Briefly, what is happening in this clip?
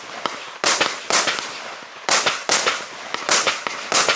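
A 24-shot firework cake firing.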